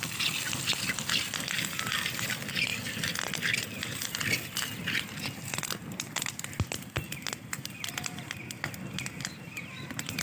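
Diesel fire burning in a kadhai full of popcorn over burning twigs, crackling with many small pops throughout, with two sharper cracks about six and a half seconds in.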